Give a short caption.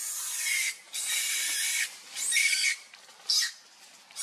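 Newborn long-tailed macaque screaming.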